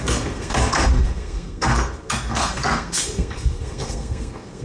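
A string of short, irregular knocks and clicks, about eight in the first three and a half seconds, then quieter.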